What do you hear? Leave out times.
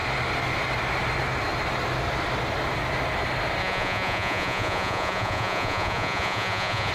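Steady whine and rumble of a jet airliner, an Airbus A350-900, on the ground, holding an even pitch with no spool-up or fall.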